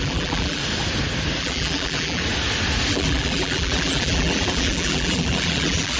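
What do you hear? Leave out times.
Steam locomotive, GWR Manor class 7822 Foxcote Manor, working a train away from the station: a steady rush of exhaust and hissing steam that grows louder as it nears the bridge.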